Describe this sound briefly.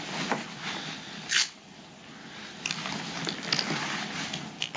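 Rustling of a rain jacket and gear being handled, with a few sharp clicks and scrapes in between.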